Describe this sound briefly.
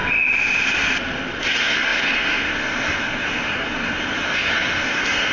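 Ice hockey play close to the goal: skate blades scraping and carving on the ice in rising and falling swells.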